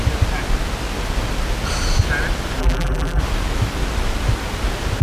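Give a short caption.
Low rumble of wind on the microphone and small knocks from the boat while a rowing shell glides with its crew still.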